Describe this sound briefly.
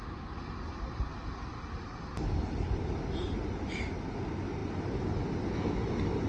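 Ocean surf breaking, with wind rumbling on the microphone.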